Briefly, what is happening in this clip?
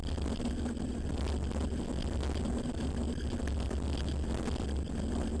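A Rocky Mountain Flatline downhill mountain bike rolling fast down a dirt forest trail, heard from a camera mounted on it: a steady low rumble of tyres on dirt and wind on the microphone, with quick clicks and rattles as it runs over the bumps.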